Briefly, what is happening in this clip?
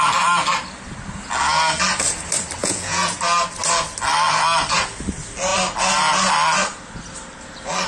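Domestic geese honking over and over in short, repeated calls during a fight in which a white goose has a rooster gripped by the neck.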